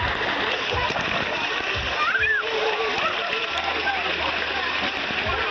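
Pool water splashing and sloshing steadily, with a few sharper splashes near the start, and children's voices and calls from the pool mixed in.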